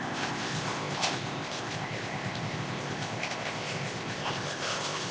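Steady outdoor background hiss with a few faint clicks and light rustles.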